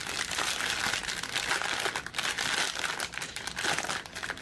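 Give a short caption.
Small plastic zip-lock bags of diamond-painting drills crinkling as they are handled and turned over, a continual irregular crackle of plastic.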